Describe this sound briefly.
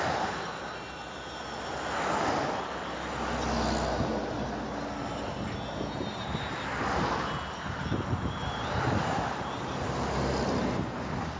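Road traffic on a highway: cars and a truck passing one after another, each one swelling and fading as it goes by.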